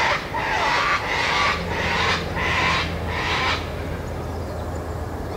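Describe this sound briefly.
Birds calling.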